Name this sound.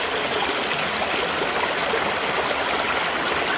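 river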